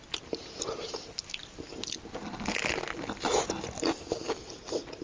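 Close-miked eating sounds: a person biting and chewing a sub sandwich, with small wet mouth clicks and crunches and a louder crunching bite about two and a half seconds in.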